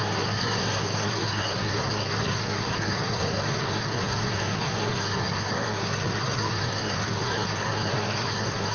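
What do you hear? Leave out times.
A steady chorus of insects with continuous high trilling and chirping, over a low steady hum.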